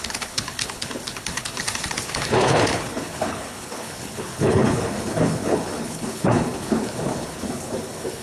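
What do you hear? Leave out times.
Rain falling steadily.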